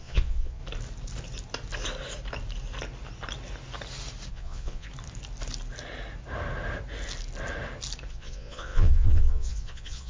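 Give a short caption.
Close-miked eating by hand: gravy poured over rice, rice squeezed between the fingers, and wet chewing and lip smacks.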